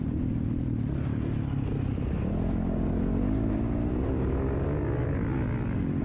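Motocross motorcycles racing, their engines revving, with the pitch rising and falling continuously as the bikes accelerate and back off.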